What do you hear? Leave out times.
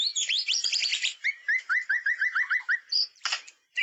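White-rumped shama singing without a break: a long, varied string of rich whistles, fast trills and rising and falling phrases, interrupted now and then by short harsh bursts.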